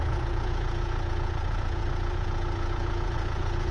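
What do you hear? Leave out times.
Irrigation pump power-unit engine running steadily at a constant speed with an even hum.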